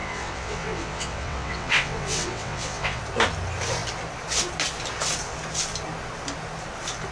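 Sparse eating sounds: small clicks, smacks and taps of chewing and utensils, the sharpest about one and a half seconds in, over a low steady hum.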